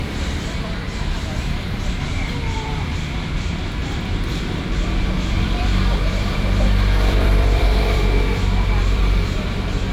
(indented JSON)
{
  "title": "赤土崎新村, Hsinchu City - Morning in the park",
  "date": "2017-09-21 06:34:00",
  "description": "Used to be a military residential area, It is now green park, Birds call, Healthy gymnastics, Binaural recordings, Sony PCM D100+ Soundman OKM II",
  "latitude": "24.80",
  "longitude": "120.99",
  "altitude": "41",
  "timezone": "Asia/Taipei"
}